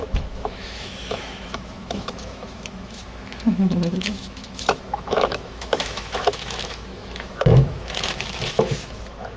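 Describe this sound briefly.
Paper and plastic rustling and crinkling.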